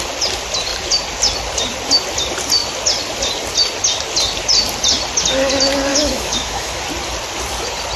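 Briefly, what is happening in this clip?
A small bird calling over and over.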